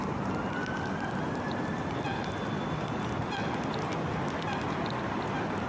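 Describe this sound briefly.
Canada geese giving a few faint drawn-out honks over a steady background hiss, with scattered light clicks.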